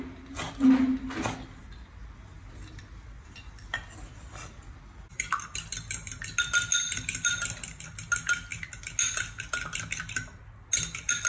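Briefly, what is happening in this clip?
A fork beating duck eggs in a ceramic bowl: rapid clinking of the fork against the bowl in long runs, with short pauses between them. Before that, a few knocks of a cleaver chopping on a wooden board.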